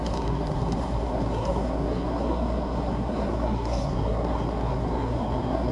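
Linhai Big Horn 400 UTV's single-cylinder engine running steadily under way, with a few brief rattles.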